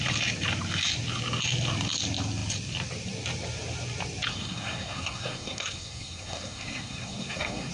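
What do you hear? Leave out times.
A crisp fried papad bitten into with a loud crunch.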